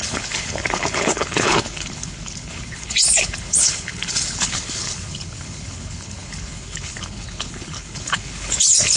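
Long-tailed macaques squealing and calling: two sharp high-pitched squeals about three seconds in and a burst of squeals near the end, with lower calls early on, while the troop crowds for food.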